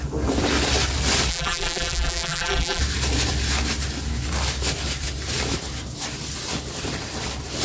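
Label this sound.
paper towel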